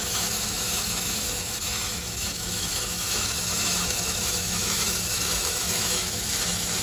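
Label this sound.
welding arc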